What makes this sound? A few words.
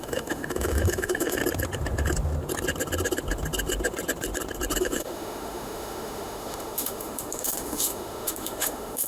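knife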